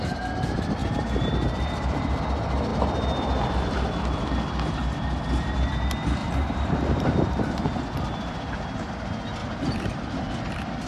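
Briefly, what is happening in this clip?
Pacific National NR and AN class diesel-electric locomotives passing light engine as they run around their train: a heavy diesel rumble that grows louder as they draw near.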